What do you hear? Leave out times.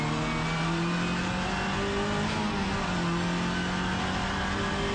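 Race car engine heard from inside its roll-caged cockpit on track, the revs held high and rising and falling with the driving.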